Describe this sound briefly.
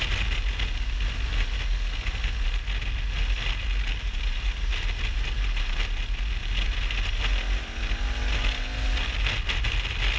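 Heavy wind rush on the action camera's microphone from riding at speed, with the KTM 1290 Super Adventure S's V-twin engine underneath.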